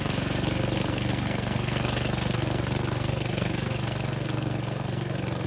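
Engine of a small motorized wooden boat running steadily as the boat cruises along a river channel, a constant unchanging drone.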